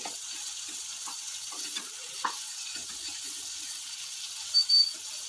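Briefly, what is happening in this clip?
Egg-coated cauliflower florets frying in hot oil in a kadai, a steady sizzle, while a wooden spatula stirs them, with irregular knocks and scrapes of the spatula against the pan.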